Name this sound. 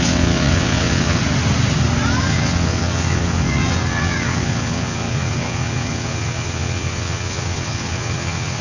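engine drone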